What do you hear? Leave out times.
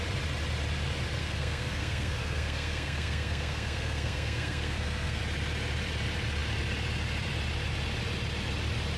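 Cabin sound of a Piper Cherokee 180D's four-cylinder Lycoming O-360 engine with the throttle closed for a power-off glide to landing: a steady low drone under an even rush of airflow.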